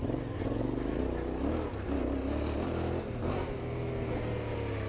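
Yamaha Ténéré 700 motorcycle's parallel-twin engine running under throttle on a climb, its pitch rising and falling as the rider works the throttle.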